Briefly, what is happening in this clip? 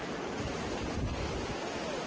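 Shallow mountain river rushing over stones, a steady rushing noise, with wind on the microphone.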